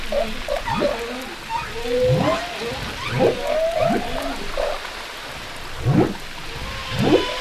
humpback whales, Boucan cannot, ile de la reunion
19 September 2010, 11:44